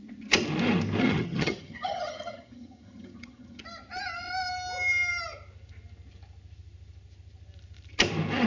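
Cold Massey Ferguson 35 tractor engine cranked on the electric starter twice, about two seconds each time, with a pulsing beat from the compression strokes, and not catching. A rooster crows once between the two cranks.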